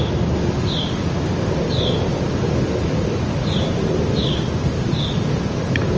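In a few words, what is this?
bird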